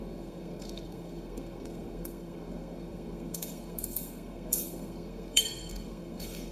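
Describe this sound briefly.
Metal fork and spoon clinking and scraping against a plate of pasta while eating: scattered light clinks.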